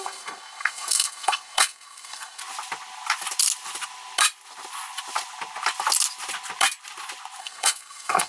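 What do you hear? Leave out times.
Two .22 bullpup PCP air rifles fired shot after shot through a chronograph.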